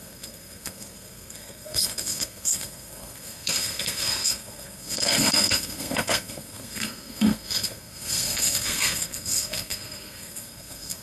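Paper rustling and small clicks and knocks of handling, scattered and busiest about five to six seconds in.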